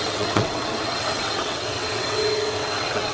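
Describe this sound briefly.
Bissell PowerForce Helix upright vacuum cleaner running steadily as it is pushed over carpet, with a thin, steady high whine over its motor noise and three brief knocks along the way.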